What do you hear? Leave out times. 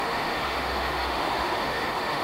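Avro Vulcan XH558's four Olympus turbojets at approach power on final approach: a faint, steady jet rumble and rush.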